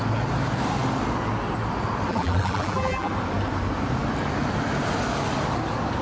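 Busy city street traffic: a steady mix of engine and tyre noise from cars, including a taxi driving past, under a constant low engine hum.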